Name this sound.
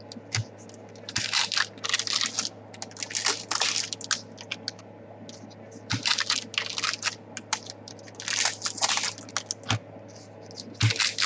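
card pack wrapper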